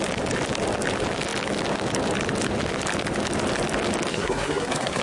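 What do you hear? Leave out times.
Wind rushing over the microphone on a moving motorcycle, with the 2007 Triumph Sprint ST 1050's three-cylinder engine running steadily underneath.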